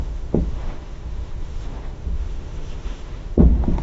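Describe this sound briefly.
Marker pen writing on a whiteboard: faint strokes with a few light, sharp taps of the tip against the board.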